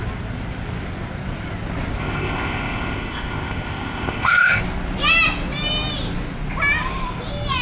Children playing and chatting. The sound of motorbikes, cars and buses near by. The square is situated next to Agoniston Politechiniou street.
Kerkira, Greece, 16 April 2019, ~12:00